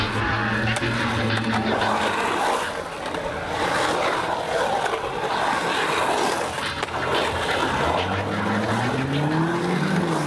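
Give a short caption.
Skateboard wheels rolling and carving around a concrete bowl: a continuous rough rolling roar that swells and fades with the rider's speed, with a few sharp clacks of the board.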